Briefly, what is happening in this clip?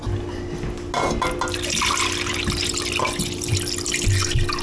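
Miso and sake glaze poured from a steel saucepan over trout fillets in a stainless steel bowl, splashing and dripping as it falls.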